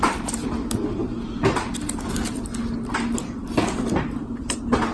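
Light handling noise: scattered soft clicks and rustles of plastic wrap as a small plastic-wrapped wireless transmitter box is turned over in the hands, over a faint steady low hum.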